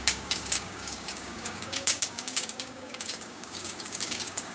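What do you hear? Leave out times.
Mustard seeds spluttering in hot oil in an iron kadai with dried red chillies.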